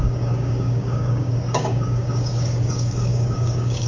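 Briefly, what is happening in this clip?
Metal spoon clinking and scraping against a stainless steel pot as beef and onions are stirred, in irregular knocks.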